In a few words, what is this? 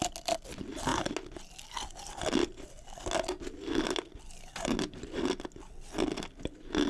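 chewing gum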